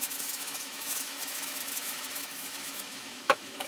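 Cloth rubbing as a steel hand-drill part is wiped down, then a sharp clack near the end as a metal part is set down on the workbench, followed by two lighter taps.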